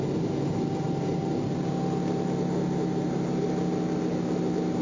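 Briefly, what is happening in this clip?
Boeing 777's GE90 turbofan engines heard from inside the passenger cabin during the climb after takeoff.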